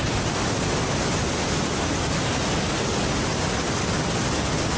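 Rushing water: a loud, steady, even rush of a large body of falling or churning water, cutting off suddenly at the end.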